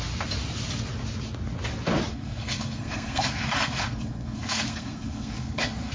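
A cupboard door shutting with one sharp knock about two seconds in, followed by a few lighter clicks as supplies are handled on the shelves, over a low steady hum.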